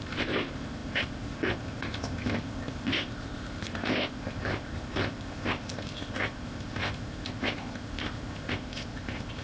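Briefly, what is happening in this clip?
Close-miked eating of an ice cream sundae with cookie pieces: chewing and crunching, heard as many short, irregular crisp clicks that come in clusters.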